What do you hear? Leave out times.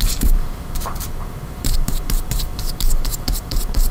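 Flat paintbrush scrubbing acrylic paint onto paper: a continuous run of short, scratchy brush strokes.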